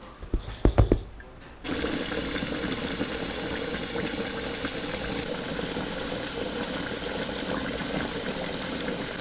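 A few knocks, then tap water running steadily into a metal pot of small grains, stopping near the end.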